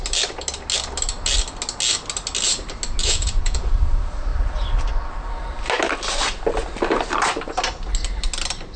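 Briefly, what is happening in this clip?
Socket ratchet wrench clicking as nuts are undone on a Fiat 500 engine's cylinder head, in several runs of rapid clicks.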